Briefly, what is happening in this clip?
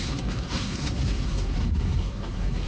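A man chewing a mouthful of tostada.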